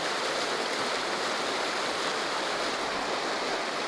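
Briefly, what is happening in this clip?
Shallow mountain river rushing over and around granite boulders in a riffle: a steady, unbroken rush of white water.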